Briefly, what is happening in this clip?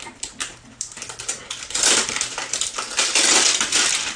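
Tearing and crinkling of cardboard and wrapper as a Panini Rookies and Stars trading-card hanger box is opened by hand. A couple of sharp clicks come first.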